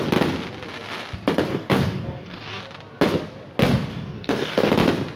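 Aerial fireworks shells bursting overhead: an uneven string of sharp bangs, about two a second and often in close pairs, each dying away quickly.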